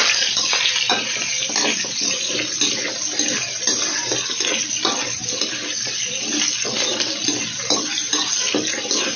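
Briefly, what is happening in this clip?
Cubes of pork belly sizzling in a metal wok as they fry in their own rendering fat, with a metal spatula repeatedly scraping and clicking against the wok as they are stirred.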